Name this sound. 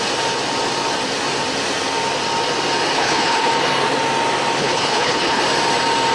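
vacuum cleaner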